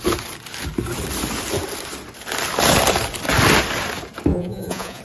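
Cardboard box being opened and honeycomb kraft-paper packing crinkling and rustling as its contents are unwrapped. The crinkling is loudest a little past the middle.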